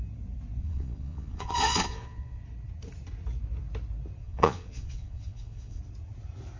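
Small metallic handling noises at a soldering bench while wires are soldered onto battery terminals: a brief metallic rattle about two seconds in, a single sharp click a little past halfway, and light ticks and rustling between.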